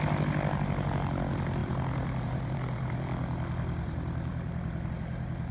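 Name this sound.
aircraft engine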